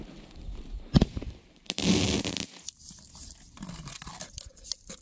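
A single sharp bang about a second in. Then the hiss and scattered crackle of a firework fuse burning down into a mortar tube.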